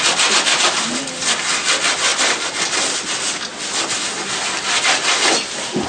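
Quick back-and-forth rubbing strokes on the surface of a painted board, several strokes a second, busiest in the first second and a half.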